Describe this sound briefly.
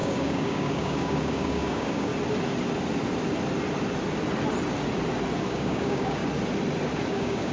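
A large cable laying-up machine running, its rotating bobbin cage giving a loud, steady mechanical rumble with a few faint steady tones.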